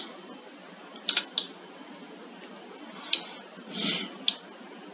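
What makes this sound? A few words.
computer mouse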